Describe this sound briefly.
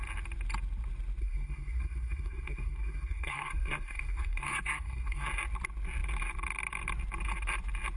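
Can-Am ATV engine running steadily under way on a rough dirt trail, close to the microphone, with wind buffeting the microphone and frequent knocks and rattles from the bumps.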